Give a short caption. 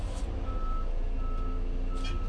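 LGMG CMT96 dump truck's diesel engine running and revving up and down during a slow reversing manoeuvre.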